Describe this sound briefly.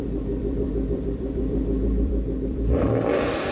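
2014 Ford Mustang GT's 5.0 Coyote V8 through a Roush X-pipe exhaust, idling with a low rumble.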